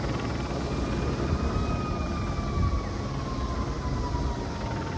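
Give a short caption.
Emergency vehicle siren in one slow wail.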